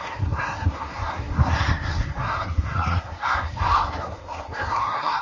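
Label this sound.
goose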